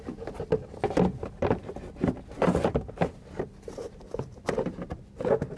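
Empty plastic air cleaner housing knocking and scraping against the surrounding parts as it is worked into place in the engine bay: irregular light knocks and clicks, the loudest about a second in.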